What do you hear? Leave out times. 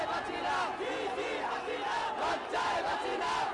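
A large crowd of many voices shouting at once, loud and continuous, with overlapping yells and calls.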